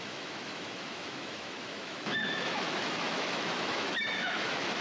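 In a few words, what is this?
stream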